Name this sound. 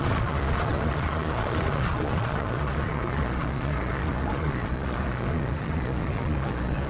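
motorboat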